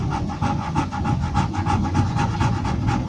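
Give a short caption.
Pencil scratching on paper in quick repeated hatching strokes, with a few short pauses.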